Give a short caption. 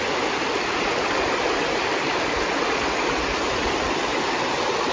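The River Cusher rushing over rocks: a steady rush of flowing water.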